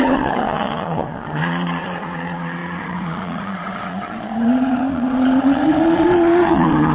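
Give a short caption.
Nissan Silvia drift car sliding on the throttle. Its engine revs rise and fall over and over while the rear tyres squeal.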